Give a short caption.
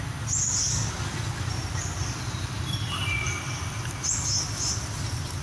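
Forest ambience.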